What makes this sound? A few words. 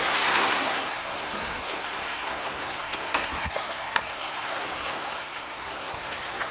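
waves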